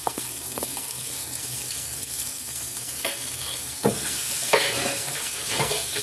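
Oil sizzling steadily as minced-fish-stuffed tofu pan-fries, with a few short sharp clicks scattered through.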